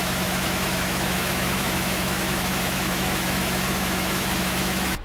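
Outboard motor running steadily as the boat moves at speed towing a tube, with a loud hiss of rushing water and wind. The sound cuts off suddenly near the end.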